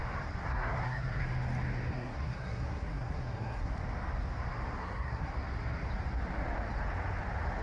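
Steady outdoor background noise in a garden, with a low hum that is strongest in the first couple of seconds and fades into the general hiss.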